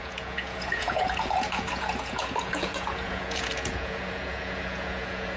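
Water poured from a plastic bottle into a glass, with a short crackle about three and a half seconds in.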